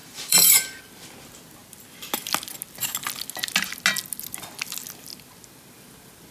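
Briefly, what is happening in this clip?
Metal spoon clinking and scraping against an enamelled cast-iron casserole while stirring and lifting tender stewed lamb and vegetables, with soft wet squelches from the stew.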